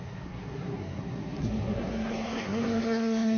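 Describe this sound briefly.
A pack of race cars going by on a road course, many engines at high revs, their pitch rising and falling as the cars pass, brake and accelerate.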